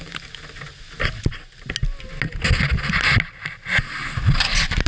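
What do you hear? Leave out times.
Vehicle driving slowly along a rough, muddy dirt track, heard from a camera on the hood.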